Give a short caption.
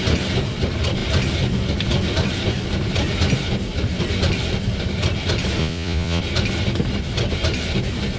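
Swedish SJ class E2 steam locomotive No. 1040 under way, heard from inside its cab: a steady clatter of wheels over the rails over the locomotive's continuous low running noise.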